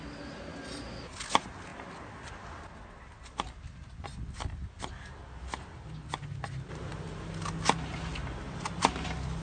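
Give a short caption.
A kitchen knife chopping a vegetable stem on a wooden chopping board, with scattered sharp knocks.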